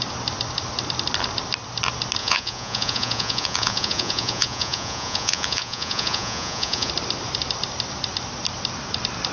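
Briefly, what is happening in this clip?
Camera handling noise: scattered clusters of sharp clicks and rustles over a steady hiss with a faint low hum.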